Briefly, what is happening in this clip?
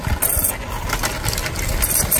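Bicycles rolling along a paved path: tyre noise with frequent small rattles and scrapes over a low steady rumble.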